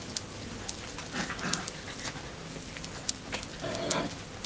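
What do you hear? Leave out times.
English springer spaniels playing on brick paving.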